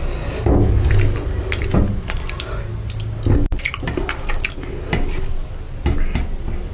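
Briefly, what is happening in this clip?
Close-up eating sounds: wet chewing and mouth smacks, mixed with the squelch of fingers working rice into oily curry on a steel plate, as a string of short, sharp clicks and smacks.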